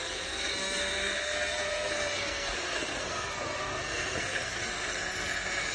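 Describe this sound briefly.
Small electric drive motor and gears of a remote-control toy tractor whining steadily as it drives with a toy trailer hitched behind.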